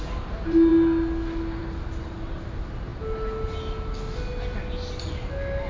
Walking in the park, Binaural recordings, Sony PCM D100+ Soundman OKM II
Hsinchu City, Taiwan, 27 September 2017, 14:48